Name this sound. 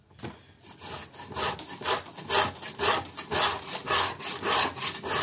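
marking gauge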